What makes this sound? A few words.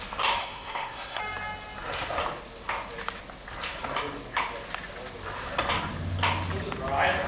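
knocks and voices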